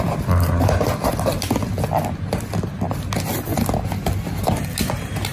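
Cardboard rustling and scraping with irregular knocks and clicks, as a boxed hair trimmer is pulled out of a cardboard shipping carton.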